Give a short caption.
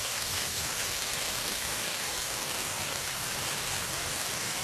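Steady rain falling, an even hiss of drops on a surface.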